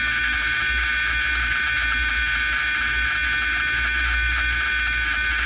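Small DC gearmotor spinning a wheel: its high-pitched whine jumps up in pitch and loudness at the start as the LQR speed controller steps the target speed up, then runs steady at the higher speed. It cuts off suddenly near the end.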